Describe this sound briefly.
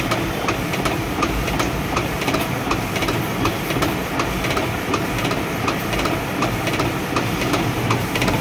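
Epson L8050 inkjet printer printing on a thick PVC card fed directly without a tray. The print head carriage shuttles back and forth as the card steps through, a steady mechanical whirring with fine ticking.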